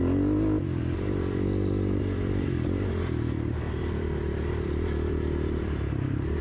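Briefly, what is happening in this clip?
GPX FSE250E dual-sport motorcycle's four-stroke engine running under way on a trail, the revs rising and easing off a couple of times with the throttle.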